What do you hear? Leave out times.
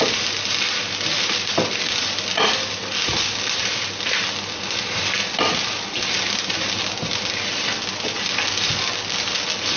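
Wooden spoon stirring grated coconut, dried red chillies and whole spices as they roast in a pan.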